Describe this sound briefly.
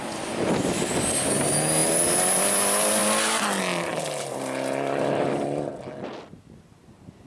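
Rally cars driven flat out, one after another, each engine revving up and dropping back through gear changes.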